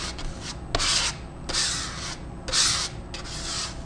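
A small card scraped across paper in repeated strokes, about one a second, spreading a layer of paint: a dry, hissing rub with each pull.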